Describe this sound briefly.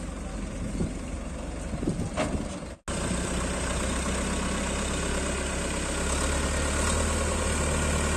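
Modified Farmtrac 6055 diesel tractor engine running steadily while the tractor idles and drives about.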